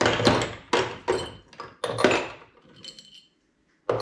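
Steel parts of a steering wheel puller and its bolts clanking and clinking as they are handled on the freed steering wheel: a run of sharp metallic knocks, each with a short ringing, bunched in the first couple of seconds and again near the end.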